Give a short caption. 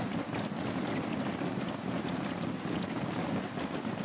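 A mass barrage of voladores, traditional stick rockets, going off continuously: an unbroken crackle of countless overlapping bangs with no gaps, heaviest in the low range.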